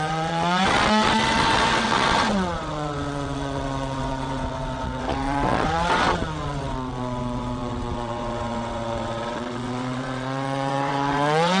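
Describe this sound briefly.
Two-stroke racing scooter engine, heard from the onboard camera.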